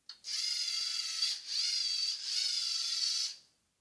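Electric drive motors of a small programmed classroom robot whining as it drives across the mat, in three stretches with two short dips between its moves, cutting off near the end.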